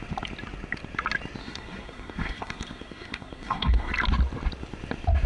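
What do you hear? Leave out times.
River water splashing and sloshing around a camera held at the water's surface, against the steady rush of a small rapid, with scattered splashes and several dull low thumps as waves slap the camera.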